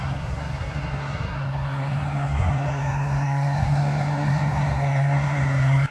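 Snowmobile engine running steadily as the machine approaches and drives past, growing louder as it comes close, then cutting off suddenly near the end.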